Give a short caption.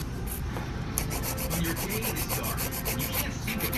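Hand nail file scraping back and forth over acrylic nails in quick, rapid strokes, in short runs with brief pauses, as the nails are shaped.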